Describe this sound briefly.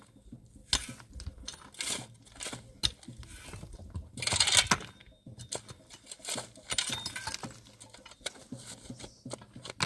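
Irregular knocks and clinks of hard objects being handled.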